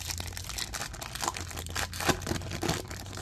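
Trading-card pack wrapper being torn open and crinkled by hand: a dense, continuous crackle of many small clicks.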